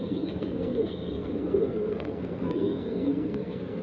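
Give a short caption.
Many pigeons cooing together in a loft, a dense overlapping murmur of low calls.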